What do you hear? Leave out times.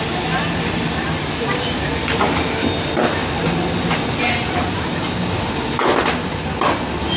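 A building fire, heard from a distance, with sharp pops and cracks several times over a steady background noise and a low hum.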